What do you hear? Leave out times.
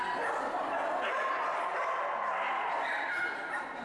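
A dog barking and yipping repeatedly, over a steady mix of indistinct voices.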